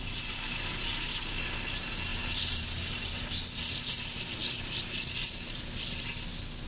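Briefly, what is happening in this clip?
Calcium metal fizzing in water as it gives off hydrogen bubbles, with a crackling hiss.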